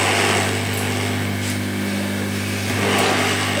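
Hot air rework station blowing on a phone circuit board to heat a soldered shield can: a faint, steady hiss of air over a low electrical hum, growing slightly louder near the end.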